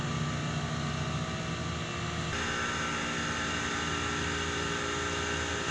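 Steady outdoor background noise, an even hiss over a low rumble, getting brighter about two and a half seconds in.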